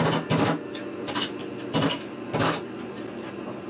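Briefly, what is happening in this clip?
Metal parts of an old bench grinder motor clinking and knocking as the wheel flange is worked off the rusty shaft.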